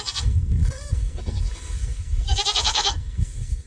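Goat bleating twice: a short, quavering, high bleat at the start and a longer one about two and a half seconds in.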